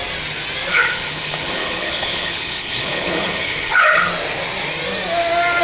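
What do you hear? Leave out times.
TXD 8S toy quadcopter's four small motors and propellers whining in flight, the pitch wavering up and down as the throttle is worked by hand, since the drone has no altitude hold.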